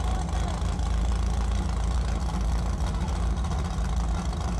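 Hot-rod pulling tractor's engine running loud and steady under heavy load as it drags the weight sled down the track.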